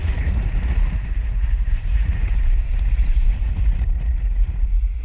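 Heavy wind buffeting on a board-mounted camera's microphone, with water rushing and splashing against a wingfoil board skimming over choppy water.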